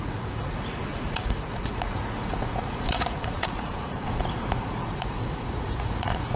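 A European starling making sharp, irregular clicks, about half a dozen spread over several seconds, with a quick run of clicks a little before the middle.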